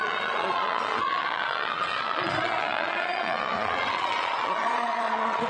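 Game sound from a basketball gym: many indistinct voices from the crowd and players, with a basketball bouncing on the hardwood court.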